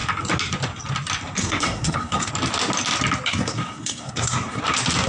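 Rings clattering and clicking against the metal arms of a rod stand as they are slid on in quick succession, a rapid irregular run of small knocks.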